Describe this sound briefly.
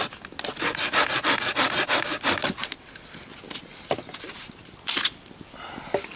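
Hand saw cutting wood in quick back-and-forth strokes, in three spells, with a few sharp knocks between them.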